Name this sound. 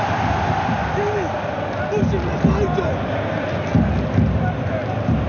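crowd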